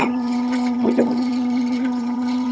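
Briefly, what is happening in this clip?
A steady hum at one pitch, with a few sharp clicks and knocks scattered through it.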